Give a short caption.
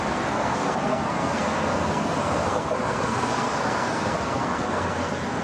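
Steady traffic noise: engines and tyres of a line of cars and police SUVs passing on a highway.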